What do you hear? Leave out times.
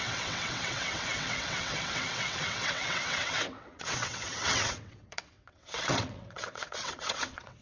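Power drill running steadily as a bit opens up a hole in the soft metal case of a Hydro-Gear EZT 2200 transmission.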